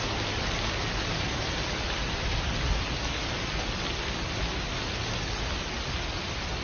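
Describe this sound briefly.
Steady rain falling, a dense even hiss of drops that grows gradually quieter.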